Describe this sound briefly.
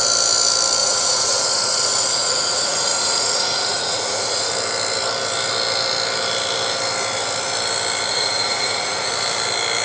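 Milling machine cutting a groove in a wooden tool handle with a three-quarter-inch end mill ground to a file's angle. The spindle runs steadily with a whine while the cutter chews through the wood.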